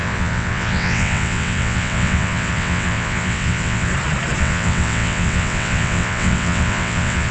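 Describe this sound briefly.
The nine-cylinder radial engine of an Antonov An-2 biplane running on the ground with a steady, rough rumble.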